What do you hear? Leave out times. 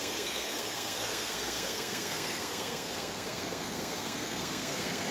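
Steady rush of flowing water, even and unbroken.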